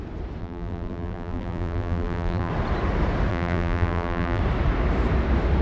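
Strong wind gusting in through an open window, rushing and buffeting the microphone with a low rumble; the gust builds over the first few seconds and then holds.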